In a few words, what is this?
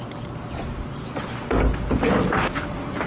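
cordless drill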